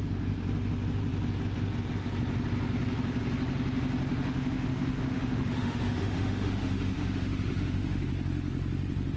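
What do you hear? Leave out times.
Yamaha YZF1000R Thunderace inline-four motorcycle engine idling steadily through an Akrapovic carbon slip-on exhaust.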